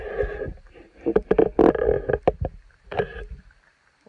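Handling noise on a handheld camera's microphone: rustling and several sharp knocks over a low rumble, as the camera is swung around. The rumble stops near the end.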